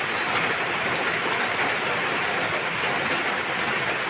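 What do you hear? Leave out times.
Steady rain falling on a dirt yard and nearby tin roofs, an even hiss.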